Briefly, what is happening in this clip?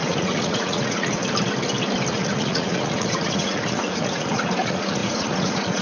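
Aquarium water trickling and dripping steadily, with small drips throughout and a faint low hum underneath.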